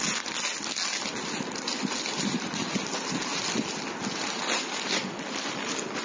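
White plastic courier bag crinkling and rustling in irregular crackles as hands handle it and open it.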